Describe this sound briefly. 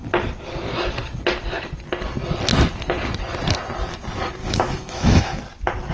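Chalk writing on a blackboard: scattered sharp taps as the chalk strikes the board.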